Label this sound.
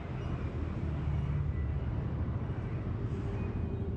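vehicle noise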